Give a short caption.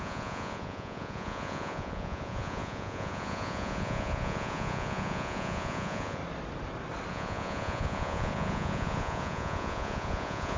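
Diesel engine and hydraulics of a large Hitachi Zaxis excavator running steadily as it digs and swings rock into a dump truck.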